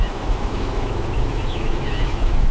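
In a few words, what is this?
bird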